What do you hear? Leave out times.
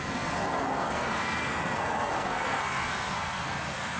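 Claas Lexion 7500 Terra-Trac combine harvester running under load while cutting barley.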